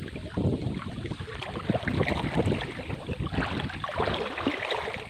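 River water sloshing and splashing as people wade waist-deep through it, irregular and fairly loud, falling away near the end.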